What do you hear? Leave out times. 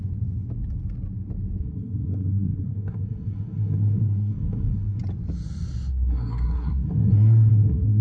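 Dodge Charger R/T's 5.7-litre Hemi V8 running at low speed, heard from inside the cabin.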